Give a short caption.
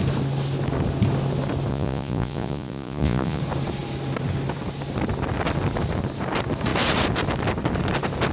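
Rigid inflatable boat running fast at sea: its engine gives a steady low drone under heavy wind buffeting on the microphone and the hiss and slap of the hull through the waves.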